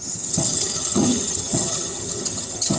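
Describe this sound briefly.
Egg-soaked bread slices sizzling in melted butter in a hot non-stick kadai.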